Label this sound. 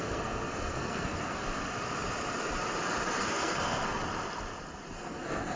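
surf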